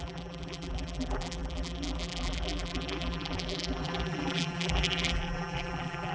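A van driving past close by, its engine hum and tyre noise growing louder over the second half.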